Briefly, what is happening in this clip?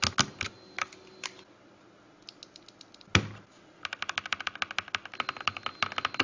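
Fast typing on an FL-Esports GP75 mechanical keyboard with TTC linear switches and PBT keycaps: a rapid, dense stream of keystrokes.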